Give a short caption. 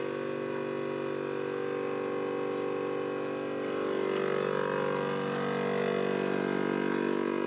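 All In One wine vacuum pump running with a steady electric motor hum, drawing Riesling through a 1-micron whole house filter cartridge.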